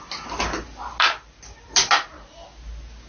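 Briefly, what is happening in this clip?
A white plastic bottle being handled and its cap unscrewed.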